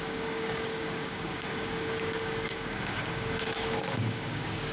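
Light clicks and knocks of a laptop power adapter, its plug and cables being handled on a workbench, the loudest about four seconds in, over a steady background hum.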